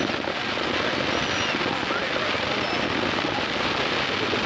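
Fireworks display: a dense, continuous crackle of many small bursts going off in quick succession, with a few brief whistling tones.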